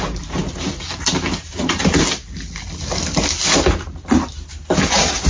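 Scattered knocks and rustling from a cardboard shipping box being handled and opened, with a couple of sharper knocks about two seconds and four seconds in.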